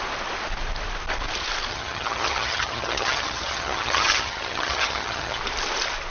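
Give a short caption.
Shallow river rushing over stones, with wind buffeting the microphone in a low rumble. Irregular splashes of feet wading through the shallow water.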